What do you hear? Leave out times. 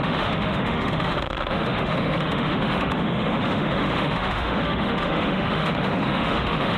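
Steady rush of wind buffeting the microphone of a bicycle descending fast on a mountain road, loud and unbroken.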